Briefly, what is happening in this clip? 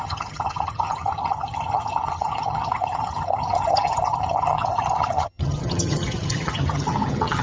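FunHom 3L instant hot water dispenser pouring a thin stream of hot water into a ceramic mug.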